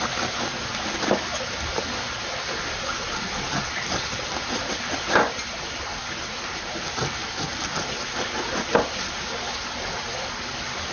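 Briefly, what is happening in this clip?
Water running steadily, as from a tap while ingredients are washed.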